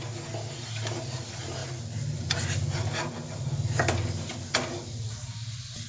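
A wooden spatula stirring and scraping thick wheat-flour halwa in a non-stick pan, the mixture sizzling in ghee after the sugar syrup has gone in. There are a few sharper scrapes between about two and four and a half seconds in, over a steady low hum.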